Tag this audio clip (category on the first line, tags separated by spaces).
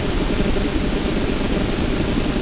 Soundscapes > Nature
soundscape modified-soundscape raspberry-pi data-to-sound sound-installation field-recording alice-holt-forest nature weather-data natural-soundscape Dendrophone phenological-recording artistic-intervention